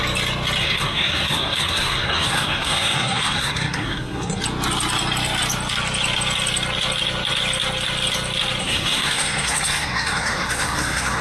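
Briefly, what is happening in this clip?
John Deere 33 hay elevator running, its chain rattling and clicking continuously over a steady low hum.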